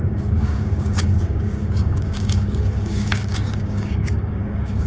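Pages of a menu booklet being handled and turned, a few light paper rustles and clicks, over the steady low hum inside a railway dining car.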